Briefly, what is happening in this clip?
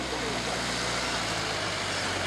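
A loaded light cargo truck's diesel engine pulls up a steep dirt grade.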